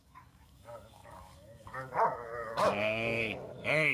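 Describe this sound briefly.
Two young German Shepherds play-fighting: scuffling and intermittent dog vocal sounds.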